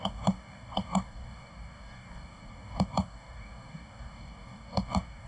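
Computer mouse buttons clicking: four pairs of short, sharp clicks, each pair a fraction of a second apart. Two pairs come close together about half a second in, one near the middle and one near the end, against near silence.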